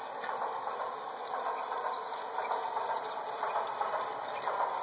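G-scale model trains running on track, with a steady whir of electric motors and gear drives and faint clicking of wheels over rail joints as a train comes closer.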